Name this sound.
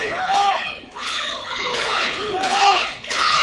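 crowd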